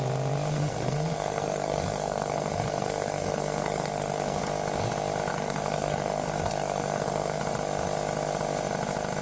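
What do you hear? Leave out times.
Gas chainsaw running and cutting into a large log, revving up and down repeatedly.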